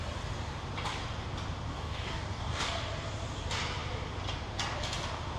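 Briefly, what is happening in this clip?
Ice hockey play in a rink.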